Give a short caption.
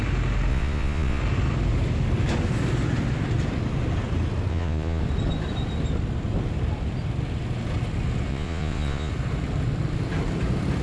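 Heavy road traffic at close range: the diesel engines of container trucks rumbling steadily, mixed with motorcycle engines, with a few brief faint high squeaks.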